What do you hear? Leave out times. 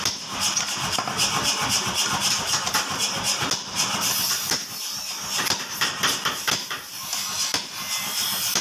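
A machine motor running steadily, with frequent sharp metal clicks and snips as hand shears trim the edge of a steel trowel blade.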